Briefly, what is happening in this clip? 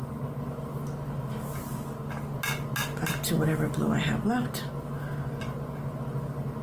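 Light clicks and taps from watercolour brushwork, a flat sable brush working on textured paper, scattered irregularly over a steady low hum.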